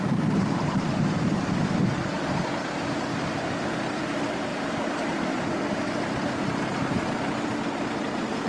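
A car on the road, its engine hum under a loud, steady rush of wind and road noise.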